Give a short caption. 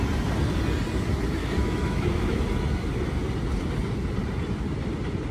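R62A subway train pulling away along the elevated track, its steady rumble of wheels on rail slowly fading as it recedes.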